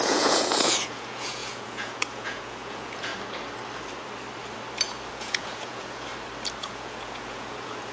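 Thick wheat noodles (bibim-guksu) slurped once, loudly, for about a second just after the start, followed by a few light clicks over a steady low hum.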